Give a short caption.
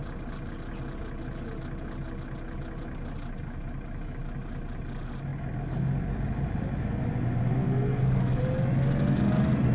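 Mercedes-Benz Citaro city bus engine idling steadily.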